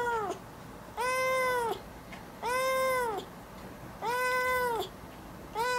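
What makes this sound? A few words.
cat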